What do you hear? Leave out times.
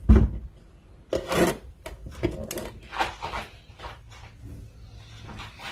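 Thin disposable plastic gloves being peeled off the hands and crumpled.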